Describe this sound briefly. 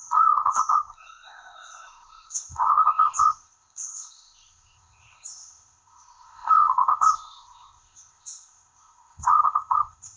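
Zebra dove cooing.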